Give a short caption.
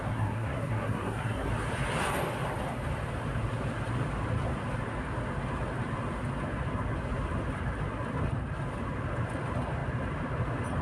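Steady low rumble of a car's engine and tyres at highway speed, heard inside the moving cabin.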